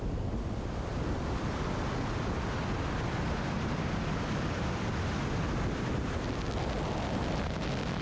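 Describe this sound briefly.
Steady rushing wind on the camera microphone during a wingsuit flight.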